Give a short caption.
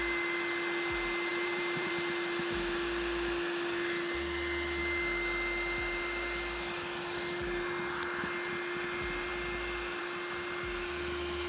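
Small, wimpy-sounding electric air pump running steadily as it inflates the softbox of an Aparo Radi-09 Air inflatable LED light. Its hum creeps slightly higher in pitch as the softbox fills.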